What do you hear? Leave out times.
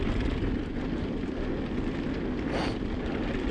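Mountain bike tyres rolling over a gravel dirt track, with wind buffeting the handlebar-level camera microphone.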